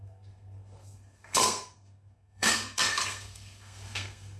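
A sharp pop of air as a stomp launcher fires a 3D-printed PLA glider, about one and a half seconds in. About a second later come two clattering knocks and a short rattle as the plastic glider hits the laminate floor and skids.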